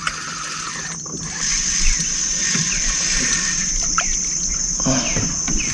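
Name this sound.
insects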